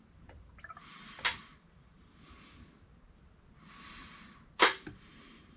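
Brake fluid being poured from an upturned plastic bottle into a brake master cylinder reservoir: faint, soft rushes of liquid and air every second or so, with two sharp clicks, about one and four and a half seconds in, the second the louder.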